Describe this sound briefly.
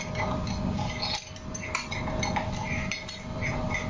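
Light, irregular clinks and taps of cutlery against ceramic dishes being handled, with a faint steady hum underneath.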